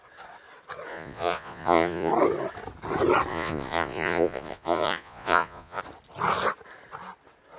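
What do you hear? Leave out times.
A Rottweiler growling at a person's hand in rough play, in repeated loud bouts with short breaks.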